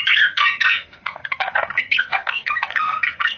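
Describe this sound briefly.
Budgerigars chattering: a near-continuous run of rapid chirps, warbles and squawks, broken by a few brief pauses.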